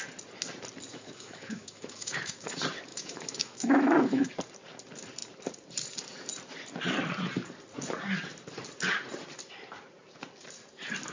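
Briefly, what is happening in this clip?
Two small dogs, a Chiweenie and a Rat Terrier/Chihuahua mix, play-fighting on a bed: play growls and huffing breaths over the rustle and scuffle of bedding, coming in bursts with a few brief lulls.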